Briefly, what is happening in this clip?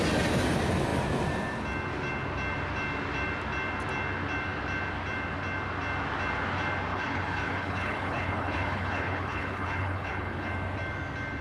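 Diesel freight locomotive approaching.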